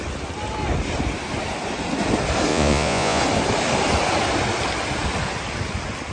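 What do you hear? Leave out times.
Ocean surf washing up on a beach, with wind buffeting the microphone.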